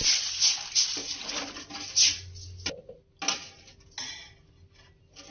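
Water poured into a stainless-steel wok over hot fried spice paste, splashing and sizzling for about three seconds. Then a metal ladle scrapes and knocks against the wok a few times as the broth is stirred.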